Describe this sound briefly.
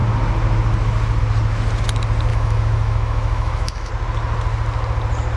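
Steady rushing of a small forest stream's flowing water, with a deep low rumble underneath and a few faint clicks.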